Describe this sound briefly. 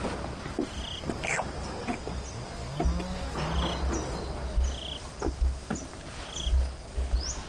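Ostrich pecking feed from a concrete trough: scattered sharp knocks of its beak.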